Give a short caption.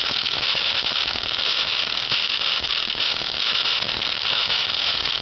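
Postwar Lionel 6110 toy steam locomotive's electric motor and gears running, a loud steady whir with rapid clicking.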